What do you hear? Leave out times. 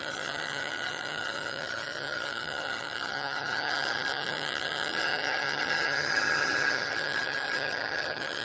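Handheld hot-air craft dryer (heat tool) running over a glued paper page to dry it.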